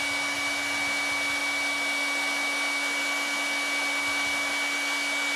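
Handheld hot-air blower running steadily, a motor whine over a rush of air, heating action-figure plastic to soften it so the parts can be popped off. It cuts out and restarts right at the start, and its whine falls as it spins down at the very end.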